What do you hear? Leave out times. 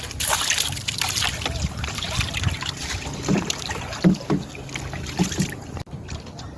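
A small boat rocking on the sea: low wind and water noise, with a few light knocks scattered through.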